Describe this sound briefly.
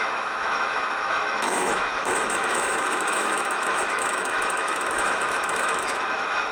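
Metal lathe starting up and running steadily, its spinning chuck and drive giving an even whine, while a countersink and drill bit work into a case-hardened steel ball.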